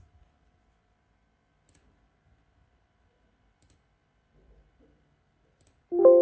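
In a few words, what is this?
mouse click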